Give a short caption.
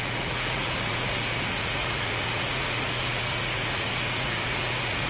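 Electric motor and propeller of an RC Super Cub LP plane heard in flight from its onboard camera, a steady whine over a loud, even rush of air.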